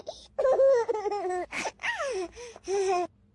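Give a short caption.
High-pitched laughter in a run of short bursts, ending in a brief rising high note.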